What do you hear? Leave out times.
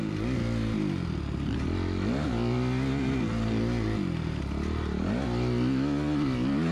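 Suzuki motocross bike's engine heard from on the bike, revving up hard and dropping back again and again as it is ridden around a dirt track.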